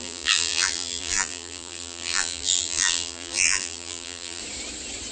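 Little egret chicks calling: a run of about eight short calls, each falling in pitch, from about half a second in to about three and a half seconds in, the first the loudest.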